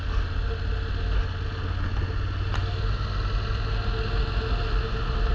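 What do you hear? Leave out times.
Motor vehicle driving at a steady pace: a constant low rumble of engine and road noise with a steady hum over it, and a few faint clicks.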